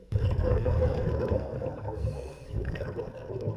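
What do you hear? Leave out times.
Scuba diver breathing through a regulator underwater: exhaled air bubbling out in several long, noisy bursts, with quieter stretches between them.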